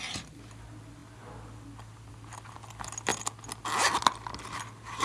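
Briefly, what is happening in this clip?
Small plastic makeup containers handled by hand.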